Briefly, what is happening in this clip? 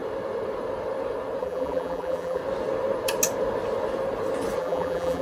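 Antenna rotator motor running steadily with a hum as it turns the satellite Yagi antenna back to its park position after the pass.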